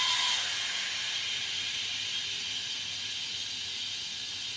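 Steady hiss of a water jet from a hose nozzle spraying into a small model turbine.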